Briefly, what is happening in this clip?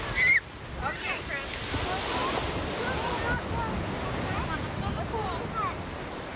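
Surf breaking on a beach, with wind buffeting the camcorder microphone.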